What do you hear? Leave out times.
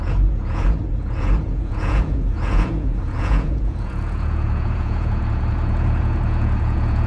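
IC school bus diesel engine idling steadily.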